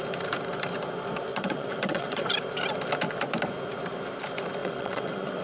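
Ford Econoline van's plastic door trim panel being fitted back onto the door by hand: a scattered run of light clicks and knocks as the panel is pressed into place, thickest about one and a half and three seconds in.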